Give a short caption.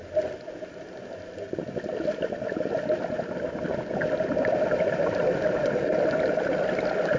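Scuba diver's breathing heard underwater through a camera housing.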